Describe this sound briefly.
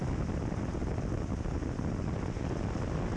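Bass boat running wide open at over 90 mph: its Mercury 400R outboard at full throttle, under heavy wind noise on the microphone and the hull's rush over the water. A loud, steady noise with no change through the run.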